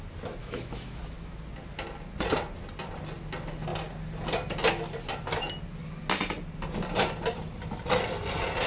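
Irregular metallic clinks and knocks as the steel washer and flange come off the spindle of a Bosch GCO 220 chop saw and its 14-inch abrasive cut-off wheel is slid off the arbor.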